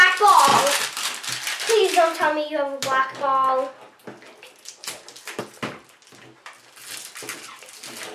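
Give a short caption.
Crackling and tearing of plastic wrapper layers being peeled off toy surprise balls by hand, in a run of short crinkles and rips, with brief child voices in between.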